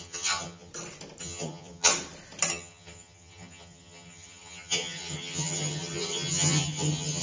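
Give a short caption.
Metal spatula scraping and knocking against a metal kadhai while peas and vegetables are stirred: a string of scrapes and clicks.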